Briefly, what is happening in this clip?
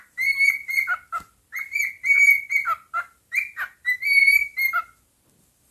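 Cockatiel whistling a repeated tune.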